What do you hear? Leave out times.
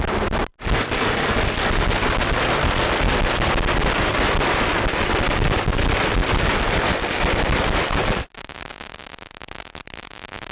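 A long string of firecrackers going off in rapid, continuous crackling.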